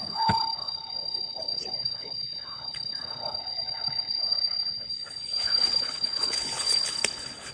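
A steady high-pitched insect drone in forest undergrowth, with a short bird chirp about half a second in. From about halfway through, dry leaf litter rustles and crackles as something moves through it.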